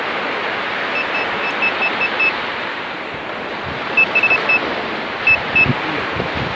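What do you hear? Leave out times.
Handheld pinpointer probe beeping in short runs of rapid, high-pitched beeps as it is pushed through a pile of wet sand, signalling a buried metal target. A steady hiss of wind and surf runs underneath.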